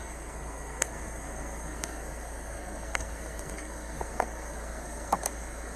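Stiletto heels of patent leather knee boots clicking on asphalt in slow steps, about one click a second, over a steady hiss. The loudest two clicks come close together near the end.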